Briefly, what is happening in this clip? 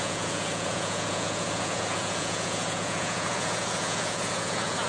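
Concrete mixer's small diesel engine running steadily at a constant speed, loud and unchanging throughout.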